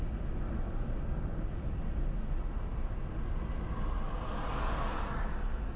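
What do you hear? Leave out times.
Car driving at highway speed, heard from inside the cabin: a steady low rumble of tyres and engine.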